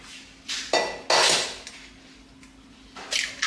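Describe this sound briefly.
Raw eggs being cracked against the rim of a glass measuring jug and their shells pulled apart.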